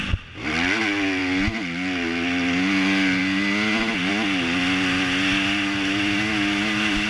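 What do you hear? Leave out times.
Motocross dirt bike engine revving up and down again and again as the rider works the throttle and gears, heard from a helmet-mounted camera over a steady hiss.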